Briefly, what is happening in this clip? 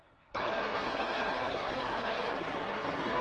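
Dunnfield Creek rushing over rocks, running high with winter snowmelt.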